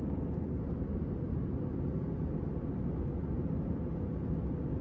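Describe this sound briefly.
Steady, even cabin noise of an Airbus A319-131 under power, heard inside the cabin: the twin IAE V2500 engines running and the airflow around the fuselage.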